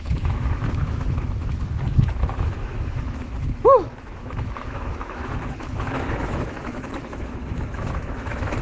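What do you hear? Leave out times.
Mountain bike rolling fast down a dry dirt trail: tyres crunching over loose ground and the bike rattling over bumps, under a heavy low rumble on the microphone.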